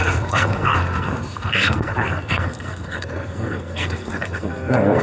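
Two dogs play-wrestling on the ground: scuffling with short dog vocal sounds, a louder one about one and a half seconds in and another near the end.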